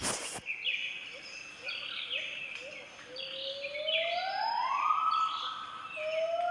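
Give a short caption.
Gibbon calls.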